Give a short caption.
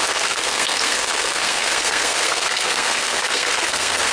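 Steady rain falling on a surface, a dense even hiss with a few louder single drops ticking through it.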